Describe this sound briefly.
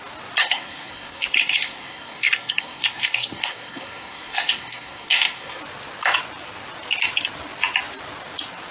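Typing on a computer keyboard: irregular keystrokes in short quick runs.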